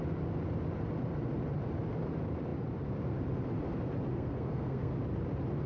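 Steady drone of road and engine noise inside a moving car's cabin, with a low hum that holds even throughout.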